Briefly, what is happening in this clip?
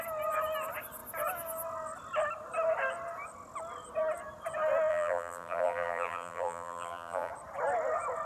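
A pack of beagles baying on a rabbit's track, many overlapping voices giving tongue without a break. The dogs have picked the line back up after a check and are driving the rabbit through thick cover.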